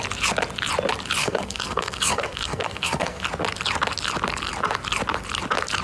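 A Siberian husky with its mouth right at the microphone, making a quick, irregular run of wet mouth clicks and jaw smacks with short squeaky whines mixed in.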